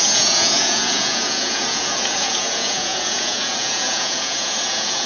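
Steady, fairly loud hiss with no pitch, easing slightly after the first second, that cuts off abruptly near the end.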